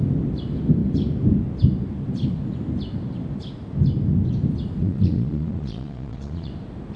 in the Park, Thunder sound
Zoom H2n MS+XY
Taipei City, Taiwan, July 2015